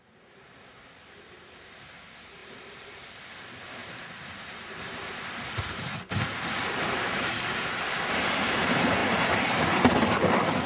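Plastic kayak sliding down a snowy hill as a sled, its hull hissing over the snow: a rushing noise that grows steadily louder for about ten seconds, breaks off briefly about halfway, then fades away.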